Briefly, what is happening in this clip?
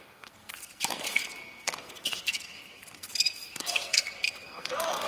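A tennis rally on an indoor hard court.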